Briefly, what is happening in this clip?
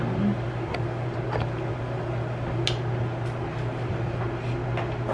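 Steady low hum with a few soft clicks and rustles of hair and wig being handled.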